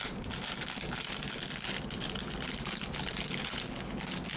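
Packaging being handled and rummaged through: a run of irregular crinkling and rustling crackles.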